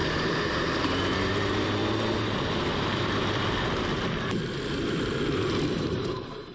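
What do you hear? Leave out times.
Brushless electric motor and three-speed gearbox of a 1/8-scale RC car driving, its whine rising and falling in pitch as the car speeds up and slows.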